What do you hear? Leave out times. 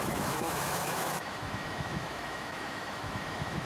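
Outdoor ambience with faint, indistinct voices of a few people talking.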